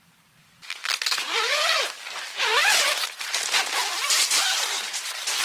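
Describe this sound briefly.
Tent fabric rustling and crinkling as it is grabbed, shaken and pulled by hand, with short squeaky swishes.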